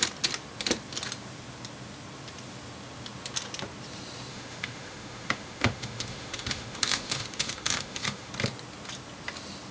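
Light, scattered clicks and ticks of a precision screwdriver turning out the small screws that hold a MacBook Pro's cooling fan, coming in irregular clusters.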